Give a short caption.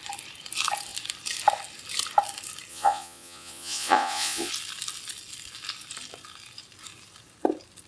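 Broken raw rice poured into boiling tamarind water in a stainless steel pot and stirred with a wooden spatula, with scattered knocks of wood on steel.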